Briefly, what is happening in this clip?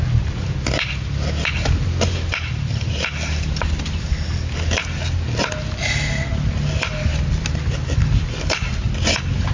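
Knife slicing fresh roots and herbs held in the hand.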